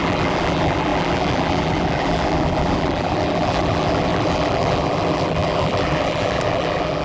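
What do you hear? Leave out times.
Double-stack container cars of a freight train rolling past, a loud, steady rumble of wheels on rail.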